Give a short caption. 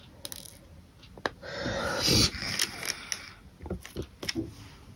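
Small clicks and taps of a diamond painting pen picking up resin drills and pressing them onto the canvas.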